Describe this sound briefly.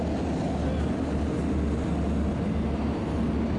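Empty autorack cars of a freight train rolling past, wheels running steadily on the rails.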